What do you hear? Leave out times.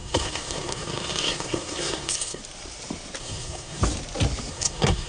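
Inside a parked car just after the engine has stopped.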